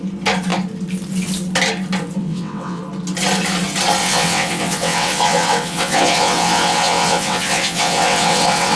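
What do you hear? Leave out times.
A few knocks.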